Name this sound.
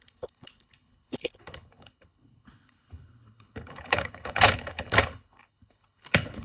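makeup items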